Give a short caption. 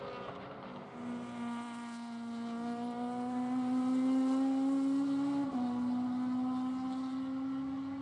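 Racing hatchback's engine at full throttle, its pitch climbing through each gear and dropping at each upshift, several times over.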